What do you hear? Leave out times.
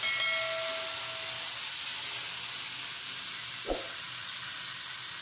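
Potato wedges and vegetable stems frying in oil in a metal kadai, sizzling steadily while a long metal spatula stirs and scrapes through them.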